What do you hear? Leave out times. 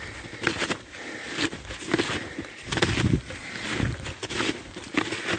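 Snowshoes crunching in deep snow, step after step at a walking pace.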